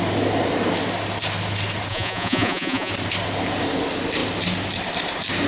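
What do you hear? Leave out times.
Long fingernails scratching a flaky, dandruff-covered scalp: irregular crisp clicks and rasps, coming thick and fast at times, over a faint steady low hum.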